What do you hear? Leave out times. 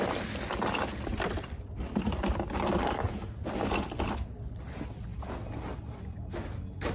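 Ice cubes crunching and rattling in rough bursts, with a few sharp knocks, as bagged ice is broken up and handled into a plastic cooler for an ice bath.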